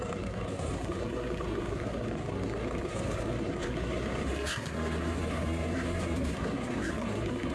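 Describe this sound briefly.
Farm tractor's diesel engine running under load as its front-loader rock bucket digs a large stone out of the soil.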